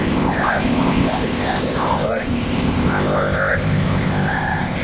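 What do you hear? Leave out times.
Steady drone of a small propeller plane's engine heard from inside the cabin, with rushing wind noise.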